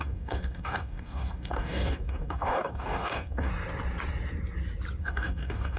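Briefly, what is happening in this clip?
Cardboard advent-calendar door being opened and the small product inside handled: faint scrapes, rubs and light clicks.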